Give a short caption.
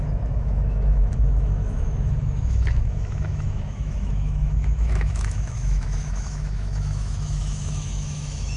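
Small electric 1/18-scale RC rock crawlers running as they creep over rocks and gravel, over a steady low rumble, with a few sharp clicks of the trucks knocking against stone.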